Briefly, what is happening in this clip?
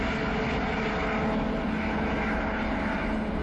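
Antonov An-225's six turbofan jet engines in flight: a loud, steady jet drone with a few held hum tones.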